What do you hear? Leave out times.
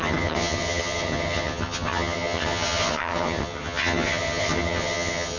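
Wide-format inkjet printer running.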